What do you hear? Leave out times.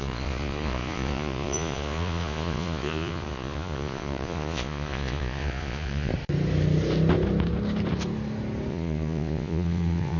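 Road traffic.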